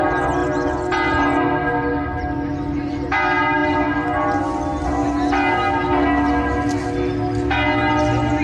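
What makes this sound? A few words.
church bell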